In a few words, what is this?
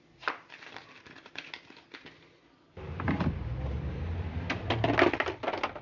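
paper and cardboard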